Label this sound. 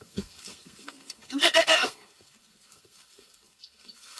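goat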